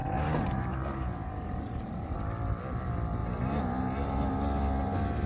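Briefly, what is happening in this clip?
Small outboard motor on a one-person boat running low and muffled.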